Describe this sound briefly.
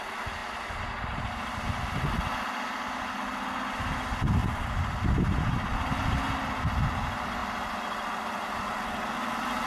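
GAZ-66 truck's engine running steadily as it drives through deep snow, growing louder as the truck comes closer.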